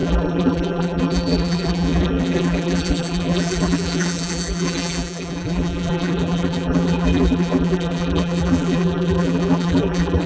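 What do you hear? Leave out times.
Freight cars of a CN train rolling past: a steady rumble and clatter of steel wheels on the rails.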